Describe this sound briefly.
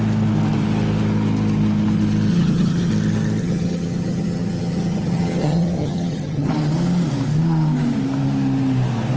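Lamborghini Aventador SVJ's V12 engine revved repeatedly in quick blips, its note climbing and falling again and again.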